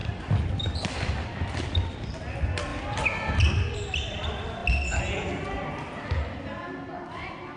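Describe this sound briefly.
Badminton rally in a gym: rackets hitting the shuttlecock, sneakers squeaking briefly on the hardwood court, and feet thudding on the floor, echoing in the large hall.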